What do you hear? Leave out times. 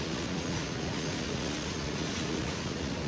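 Long goods train's wagons rolling past close by: a steady rumble of steel wheels on rail, broken by frequent irregular clicks and clanks.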